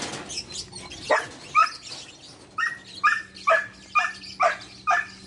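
A dog barking repeatedly: two single barks, then from about halfway a quick, even run of barks at about two a second.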